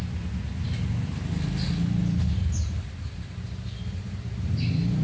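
A low engine rumble, steady but swelling louder about one and a half seconds in and again near the end, with short high chirps of small birds over it.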